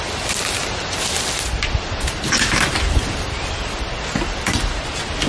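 Wooden sticks knocking and clattering together as they are handled and stood in a bucket: scattered sharp clicks, the loudest cluster about two and a half seconds in.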